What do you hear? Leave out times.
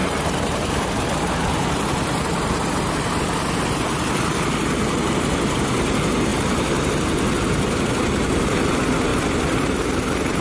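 Standard TSC-513 combine harvester running steadily at close range while harvesting paddy, its engine and cutting and threshing machinery making a loud, even mechanical noise.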